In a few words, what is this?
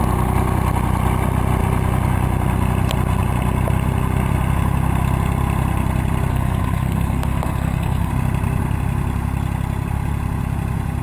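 tractor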